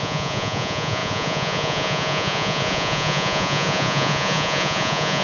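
Electric high-pressure washer (jet pump) running, its water jet spraying onto a window air conditioner's coil to wash it: a steady hiss of spray over a steady motor hum.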